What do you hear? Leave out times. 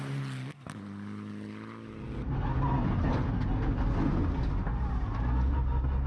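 Rally car engine revving hard, its note climbing and dropping through several gear changes as the Mitsubishi Lancer Evolution X slides through a snowy bend.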